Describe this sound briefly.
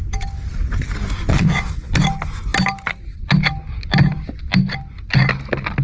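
Steel pickaxe striking rock again and again.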